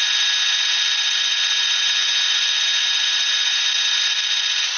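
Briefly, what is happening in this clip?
Bridgeport milling machine spindle running a 3/8-inch drill bit fed into a flywheel, a steady high whine over a hiss of cutting.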